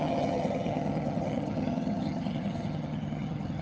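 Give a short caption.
Scania R500 V8 diesel with straight-through loud exhaust pipes, pulling a loaded trailer and accelerating, its pitch rising in each gear with brief breaks at about three gear changes. After the last change it settles into a steady pull and fades as it drives away.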